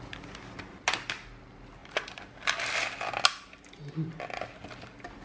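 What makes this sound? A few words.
yogurt cup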